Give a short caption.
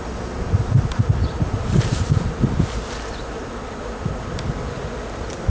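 Bees buzzing in a flowering apple tree, a steady drone.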